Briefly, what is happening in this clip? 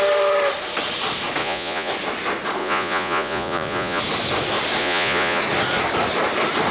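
Ex-South Australian Railways steam locomotive 520 hauling its train with a steady, fast, rhythmic beat.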